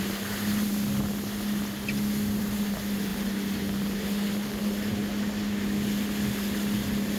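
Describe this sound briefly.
Jet ski engine running at a steady cruising pitch, with wind buffeting the microphone and water rushing past the hull.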